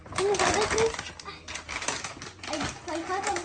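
Kitchen scissors snipping through a plastic bag of frozen breaded chicken patties, with the bag's plastic crinkling and rustling, loudest about half a second in. A child's wordless voice sounds twice over it.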